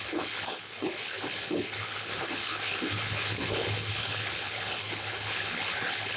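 Masala gravy with capsicum sizzling in a kadai, just thickened with cornflour slurry, while a spatula stirs and scrapes through it: a steady hiss with short scraping strokes, a louder scrape just under a second in and two more near the end.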